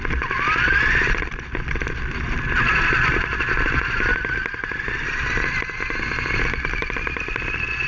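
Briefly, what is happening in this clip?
Onboard sound of an electric RC race car pulling away and lapping a carpet track.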